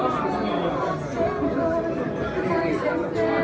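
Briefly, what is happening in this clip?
Many people talking at once: a room full of indistinct, overlapping conversation.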